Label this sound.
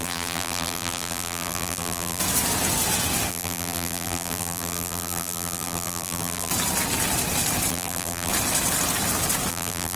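siren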